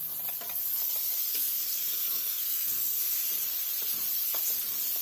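Steady sizzling hiss of cubed potato and pumpkin frying in mustard oil in a steel kadhai, with a few faint scrapes of a spatula stirring them.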